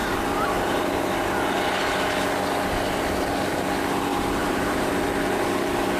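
Steady mechanical drone with several held low tones and a hiss. It does not swell or fade.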